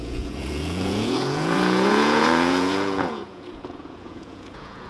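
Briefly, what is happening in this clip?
Several sports cars accelerating hard one after another, each engine revving up in rising sweeps that drop back at each gear change before climbing again.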